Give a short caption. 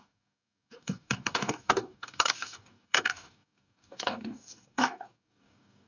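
Coffee being made with a vacuum flask: the flask cap is unscrewed, and the cap, cups and spoon give scattered clicks and clinks.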